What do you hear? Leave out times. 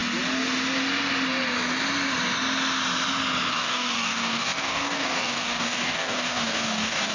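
Super stock pulling tractor's turbocharged engine running at the sled.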